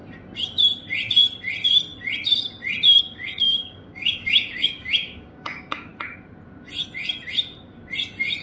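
A rapid series of short, shrill chirping calls, each rising quickly in pitch, about two a second, with a brief break and a few sharp clicks about halfway through.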